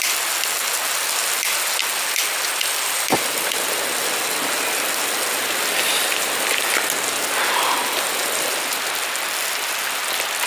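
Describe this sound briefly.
Butter sizzling steadily as it melts in a small hot iron frying pan.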